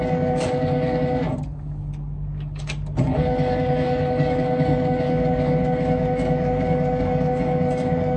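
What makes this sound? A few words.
tap changer motor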